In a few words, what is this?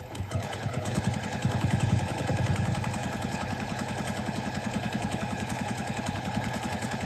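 sewing machine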